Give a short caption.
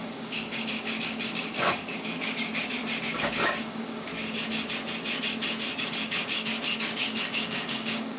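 Hand wire brush scrubbing a TIG-welded aluminum plate in rapid back-and-forth strokes, brushing the white residue off the welds.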